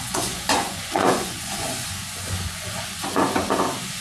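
Wooden spatula stirring and scraping coarse roasted chana dal powder and sugar in a nonstick kadhai, over a steady sizzle of ghee. There are several louder scrapes, about a second in and again towards the end.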